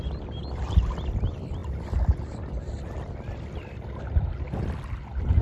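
Wind buffeting the microphone in uneven gusts over small waves lapping at the water's edge, with a brief run of faint high chirps about half a second in.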